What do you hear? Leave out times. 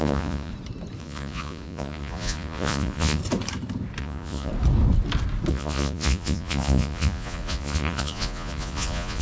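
Black rockfish flopping and slapping on a boat deck, with frequent knocks and rattles of hooks and jig line being handled, over a steady low rumble of the boat at sea.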